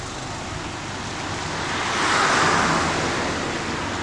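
Street ambience with a road vehicle passing: its tyre noise swells to a peak about two seconds in, then fades.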